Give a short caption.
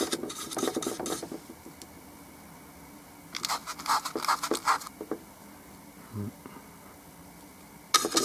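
A paintbrush scrubbing paint on in short, quick, rasping strokes, in three spells with pauses between.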